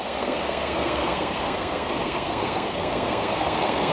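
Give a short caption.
Steady rushing of ocean waves on a shore.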